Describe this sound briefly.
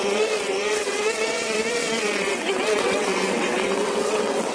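Hyper Tough 25 cc two-stroke gas string trimmer running at cutting speed, revving up and easing off as it works.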